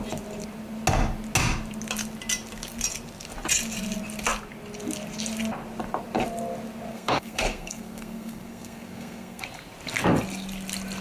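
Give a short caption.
Chinese cleaver chopping through raw whole chicken onto a wooden cutting board: sharp, scattered knocks of the blade hitting the board.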